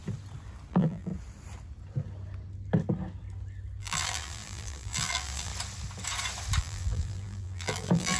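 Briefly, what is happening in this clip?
Scraping and rustling as old nest debris is cleared out of a wooden barn owl nest box, with dusty material falling out and a few sharp knocks against the box. The scraping comes in irregular spells.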